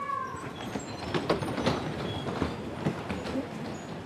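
A congregation sitting down. A short squeak rises and falls at the very start, then comes a steady shuffle and rustle with many scattered clicks and knocks of seats and chairs.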